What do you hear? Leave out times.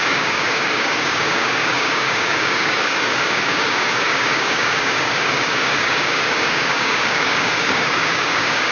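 Steady, even rushing noise with no change in level or pitch, like air or hiss.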